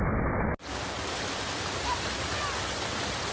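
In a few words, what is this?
weir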